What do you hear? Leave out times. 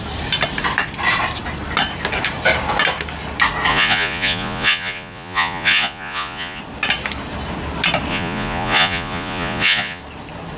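Metal tongs and a spoon clinking against a stainless steel bowl while shrimp, lemon slices and chillies are tossed in their sauce: many sharp, irregular metal clicks over a soft wet stirring noise.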